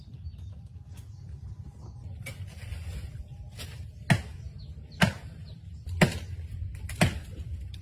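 Sharp chopping strikes of a blade hacking at tree branches, faint at first, then loud and about one a second through the second half.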